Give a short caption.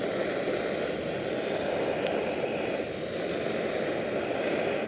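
Handheld gas torch burning with a steady hiss as it lights charcoal.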